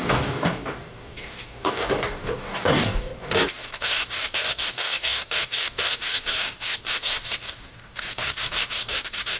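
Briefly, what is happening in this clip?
Hand wet-sanding of a powder-coated tin toy car body with wet sandpaper.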